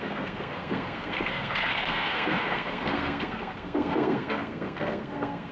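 Water splashing and lapping around a small wooden rowing boat as it is brought in alongside, with a few separate splashes or knocks about every second and a half.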